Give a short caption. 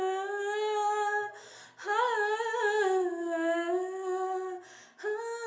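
A woman's solo voice singing unaccompanied in three long, wavering held phrases with short breaks between them, the last phrase stepping down in pitch.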